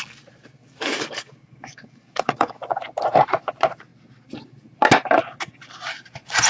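Hands opening a 2013-14 Upper Deck The Cup hockey card box: the cardboard box and lid scraping and rustling, with scattered clicks and one sharp tap about four and a half seconds in.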